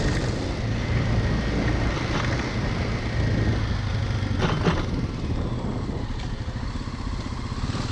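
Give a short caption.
Kawasaki dirt bike engine running as the bike is ridden.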